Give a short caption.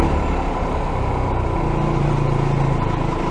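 F.B Mondial Pagani 300 motorcycle engine running under way.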